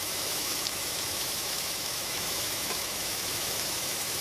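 Shrimp searing in hot oil in a nonstick skillet, sizzling steadily.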